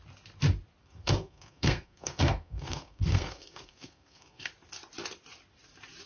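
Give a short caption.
Black slime made with glue and shaving foam being pressed, patted and squeezed by hand: quick sticky pops and crackles of air pockets bursting.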